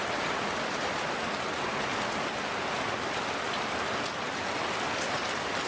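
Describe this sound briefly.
Heavy rain falling steadily, a dense, even hiss of drops with no letup.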